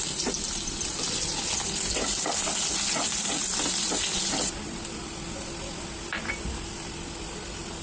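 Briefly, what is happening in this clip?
Whole spices and a bay leaf crackling and sizzling in hot oil in a non-stick wok, with sharp pops and spatula clicks.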